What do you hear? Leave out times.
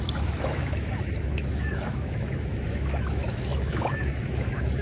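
Small wavelets lapping and washing over the sandy shallows of a lake shore, with a steady low rumble underneath.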